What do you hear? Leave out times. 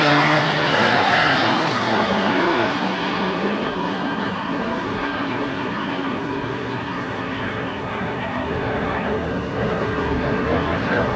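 Two drag cars, a silver 1971 Chevelle and a yellow Nova, rumbling at the starting line.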